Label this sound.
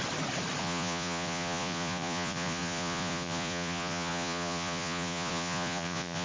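stream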